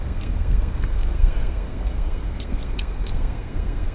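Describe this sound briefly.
Sharp metallic clicks of carabiners and quickdraws on a climber's harness.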